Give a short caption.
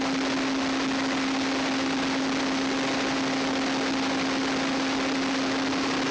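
Large diesel generator set running steadily at constant speed, very loud, with a steady hum over the engine's noise and no change in pitch.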